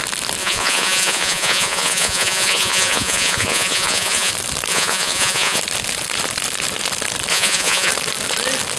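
Dry grass and brush burning, crackling with a dense, irregular run of sharp pops and snaps over a steady hiss.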